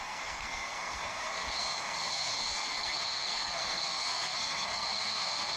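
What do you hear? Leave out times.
Bicycle riding off-road.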